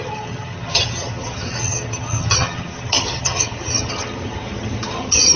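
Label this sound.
spatula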